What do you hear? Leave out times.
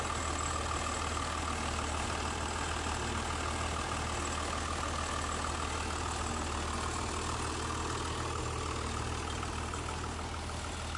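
Diamond core drill rig running steadily: a constant low engine drone with a steady higher whine on top.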